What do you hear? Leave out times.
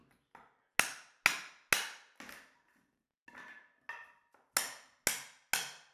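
A pry bar levering stapled hardwood floorboards up off the subfloor: clusters of sharp wooden cracks and knocks with short pauses between them.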